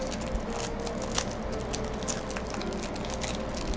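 Foil booster-pack wrapper crinkling and crackling in small irregular snaps as it is handled and peeled open by hand, over the steady hum of an air conditioner and fan.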